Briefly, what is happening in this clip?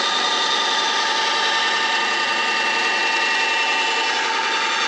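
EzyLif VBS8 350 W 8-inch band saw cutting through a small block of wood.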